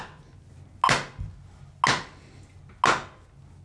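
Metronome set to 60 BPM clicking once a second, four sharp clicks, with a hand tapping on a leg in time with it.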